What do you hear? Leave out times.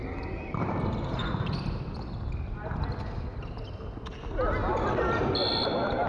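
Indoor volleyball being played: the ball being struck and hitting the floor, with players calling out to each other in a large, echoing gym hall.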